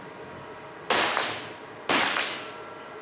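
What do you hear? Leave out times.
.22 free pistol shots on the indoor range.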